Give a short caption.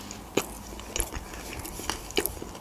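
A person chewing a mouthful of food, with many small wet clicks and crackles of the mouth.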